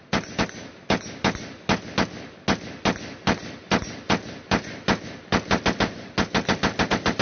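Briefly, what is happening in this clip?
Springfield Armory SAINT AR-15 pistol with a 7.5-inch barrel firing 5.56 NATO in a long string of semi-automatic shots.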